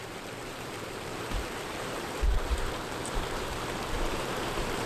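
Hot tub jets running at full power, the water churning and bubbling steadily. A short low rumble about two and a half seconds in.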